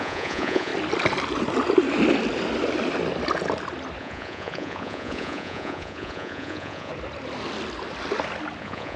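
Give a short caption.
Water washing and lapping against the shore, an uneven rushing that surges and eases.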